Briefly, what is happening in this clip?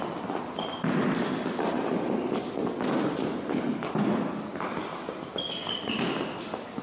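Futsal ball impacts in a gymnasium hall.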